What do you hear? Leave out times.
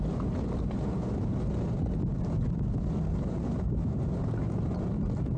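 Twin outboard motors of a towboat running steadily under load while towing a 41 ft yacht, a continuous low engine drone.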